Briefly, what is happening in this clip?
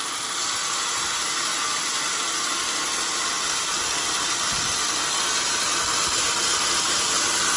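Band sawmill running and cutting lengthwise through a hard old coconut-palm log, a steady hissing rasp of blade and motor.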